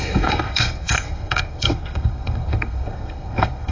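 Plastic Lego plates and bricks clicking and knocking as they are handled and pressed together on a Lego baseplate: a quick run of sharp clicks in the first two seconds, the loudest a little under a second in, then a few scattered ones.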